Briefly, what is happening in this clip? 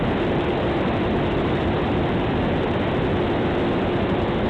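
Loud, steady rush of airflow over a Grunau Baby glider in flight, buffeting the onboard camera's microphone, with a faint steady whistle that comes and goes.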